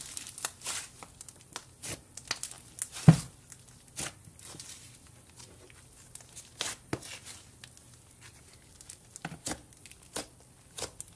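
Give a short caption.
Hands squeezing and poking a lump of glossy black slime, which gives off many quick, irregular crackling pops.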